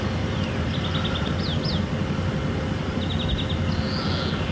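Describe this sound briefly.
Small birds chirping and trilling in short repeated phrases over a steady low background rumble.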